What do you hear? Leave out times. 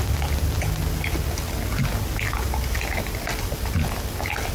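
A dog chewing and gnawing a knotted rope toy: faint, irregular clicks of teeth and jaws, a few of them louder.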